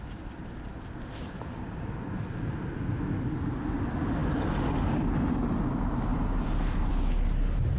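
Car driving past on the road: a low rumble of tyres and engine that swells over several seconds and falls away near the end.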